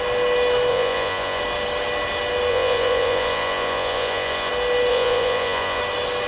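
Electric hum and whine from a kinetic light installation's rotating fluorescent-lamp mounts, a steady mix of tones in which the strongest rises and falls about every two seconds as the lamps spin.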